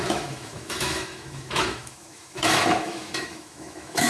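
A large aluminium pan lid clattering against a stainless steel frying pan as it is handled and set on. There are several separate metallic clanks, each with a brief ring, and the loudest comes near the end.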